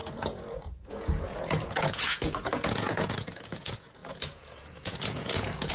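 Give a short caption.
Two Beyblade Burst spinning tops in a plastic stadium, whirring and clashing against each other and the stadium walls in a rapid clatter of clicks.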